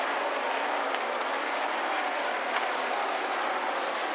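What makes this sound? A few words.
race car engine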